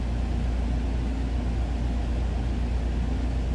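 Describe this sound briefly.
Steady whooshing background noise with a constant low hum, unchanging throughout.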